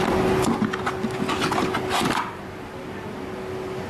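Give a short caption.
Cardboard box and bubble-wrap packaging being handled.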